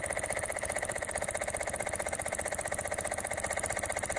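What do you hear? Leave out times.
Ernst Plank Viaduct toy steam engine running on compressed air, its small engine chuffing in a fast, steady patter as the flywheel spins. This is its first air test after restoration.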